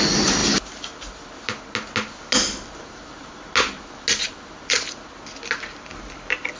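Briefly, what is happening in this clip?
Kitchen blowtorch hissing steadily over sugar on crème brûlée, with small crackles as the sugar caramelises.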